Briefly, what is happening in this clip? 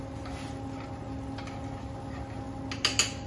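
Sharp metallic clinks and knocks of a spoon and a metal frying pan on a gas range.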